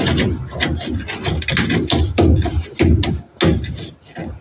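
Irregular clicks, knocks and scrapes of a sway bar bush clamp's nut and bolt being worked by hand under a car.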